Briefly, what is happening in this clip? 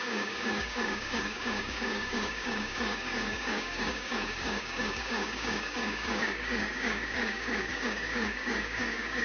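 Philips countertop blender running steadily, its motor whining and the smoothie churning in the jar.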